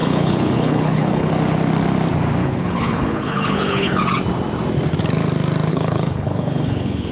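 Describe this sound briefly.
Royal Enfield Bullet 350's single-cylinder engine running under way, heard from the rider's seat.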